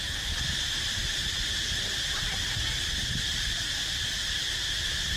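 Steady high-pitched drone of insects calling without a break, over a low rumble.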